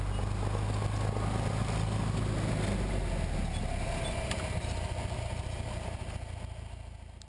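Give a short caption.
Single-engine light aircraft's piston engine and propeller running steadily at low power as the plane taxis on the ground, heard from inside the cockpit.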